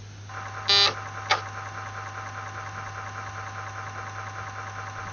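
Steady electrical hum and a faint pulsing whine from the Commodore 64's audio output while a program loads, with a click at the start, a short beep about half a second in and another click just after.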